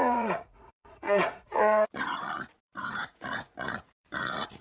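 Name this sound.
pig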